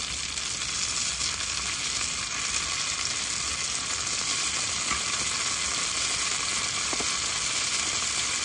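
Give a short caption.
Marinated meat sizzling loudly on a hot grill pan over a portable gas stove.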